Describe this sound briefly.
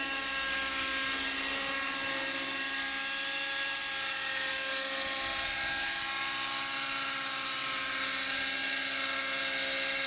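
Nitro RC helicopter's two-stroke glow engine and spinning rotor running at steady high revs on the ground.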